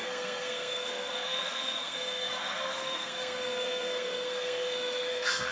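Vacuum cleaner running steadily through its hose, a whine over the rush of air. Near the end the airflow breaks into irregular sputtering as the puppy puts his mouth and tongue to the hose nozzle.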